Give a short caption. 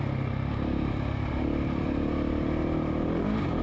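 KTM motorcycle engine running under way as the bike is ridden, its note rising and falling a little with the throttle.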